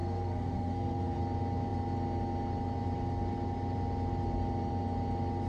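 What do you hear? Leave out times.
Rear-mounted natural-gas engine of a 2012 MAN Lion's City G NG313 CNG articulated bus, heard from directly above the engine, running at an even, unchanging speed. A steady whine sits over the engine note.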